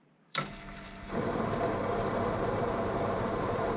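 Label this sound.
metal lathe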